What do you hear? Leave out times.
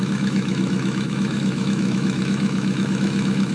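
Ferrari F430 race car's V8 idling steadily.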